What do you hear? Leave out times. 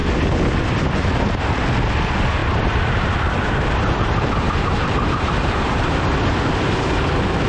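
Go-kart racing at speed, heard from an onboard camera: steady heavy wind buffeting on the microphone over the kart engine's drone.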